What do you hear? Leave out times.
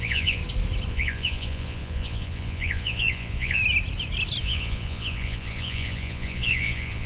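Nature ambience.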